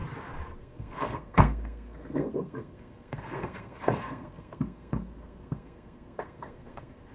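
Rubbing and handling noises as a dock power cord and its plug are scrubbed clean with a cloth: short scrubbing swishes and irregular knocks of the plug and cord against the workbench, the loudest a sharp thump about one and a half seconds in.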